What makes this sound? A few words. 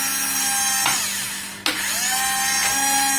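toy motor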